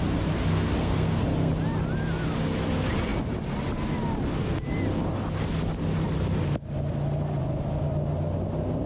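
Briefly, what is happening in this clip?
Jet boat running at speed, its engine's steady drone under the rush of water and wind buffeting the microphone.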